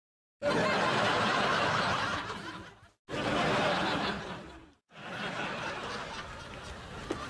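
Sitcom studio-audience laugh track from Disney Channel and Nickelodeon shows: three separate laughter clips cut back to back, each starting abruptly after a short stretch of dead silence, the last one quieter.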